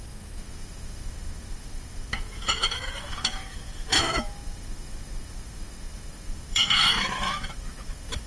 METLImpt Sai Weapon Foley Light, Tap, Gentle
I recorded my Sai to get a variety of metal impacts, tones, rings, clangs and scrapes.
impact, metal, strike